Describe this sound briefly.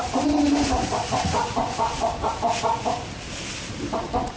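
Chickens clucking over and over in short, stuttering notes, with hay rustling under moving animals.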